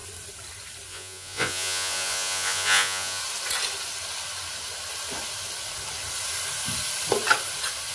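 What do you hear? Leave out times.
Onion, garlic and red-chili masala frying in oil in a kadai, sizzling steadily while a wooden spatula stirs and scrapes it.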